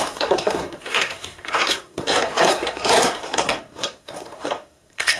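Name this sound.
soundtrack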